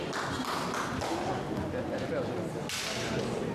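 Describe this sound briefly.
Kendo bout.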